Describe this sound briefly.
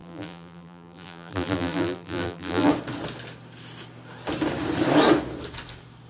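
Venom Mini Giant electric RC monster truck driving in three bursts of tyre and drivetrain noise across a tiled floor.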